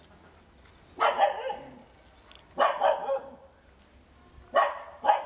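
A dog barking in three short bursts about a second and a half apart, the last a quick double bark.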